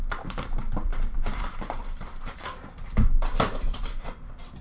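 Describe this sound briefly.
A box of Upper Deck Trilogy hockey cards being opened by hand: packaging is torn and crumpled in uneven bursts, with a few sharp knocks from handling the box.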